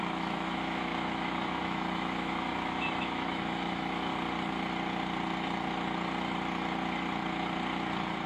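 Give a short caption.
Small engine-driven water pump running steadily, drawing water out of a concrete well through a suction hose.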